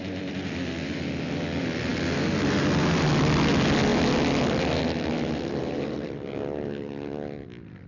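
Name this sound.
motorcycle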